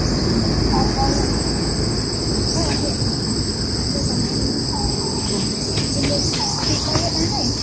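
Steady insect chorus in tropical forest: a continuous high-pitched shrill held at two pitches, with faint short chirps scattered underneath.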